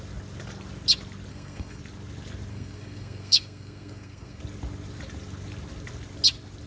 Sound effects > Animals
BIRDSong-Samsung Galaxy Smartphone, CU Northern Mockingbird, Single Chirps, Multiple Times Nicholas Judy TDC
A single northern mockingbird chirps multiple times. Recorded in Orlando, Florida.
arkansas, chirp, florida, mississippi, multiple, northern-mockingbird, orlando, Phone-recording, tennessee, texas